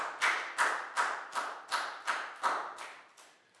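Hand clapping in a steady rhythm, about three claps a second, given as praise after a well-answered drill. The claps stop shortly before the end.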